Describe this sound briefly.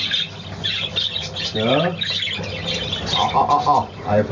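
A room of budgerigars chattering and squawking without a break.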